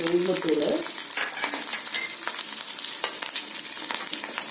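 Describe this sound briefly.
Garlic frying in hot sesame oil in an iron kadai.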